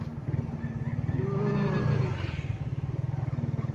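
Motorcycle engine running steadily under way, a rapid low pulsing from its exhaust, heard from on the moving bike. About one and a half seconds in, a faint wavering call rises and falls in the background for about a second.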